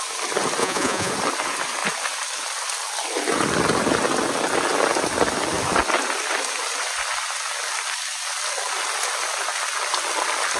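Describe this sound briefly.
Heavy downpour: a dense, steady hiss of rain pouring down and striking the surfaces around, with a low rumble that comes and goes beneath it.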